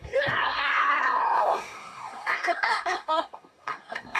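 A girl's high-pitched scream, one long cry falling in pitch, then breathless laughter in short quick gasps from about two seconds in.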